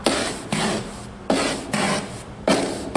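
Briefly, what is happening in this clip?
Steel brick trowel scraping and slicing through mortar on a board while rolling and furrowing a mortar bed, with six sharp clicks of the trowel.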